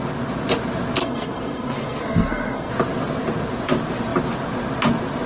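Scissors snipping through vinyl shelf liner: a few sharp, irregularly spaced snips.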